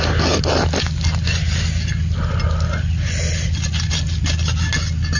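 A cleaver scraping and crunching through crisp roasted crocodile skin and meat, with a few sharp clicks, over a steady low hum.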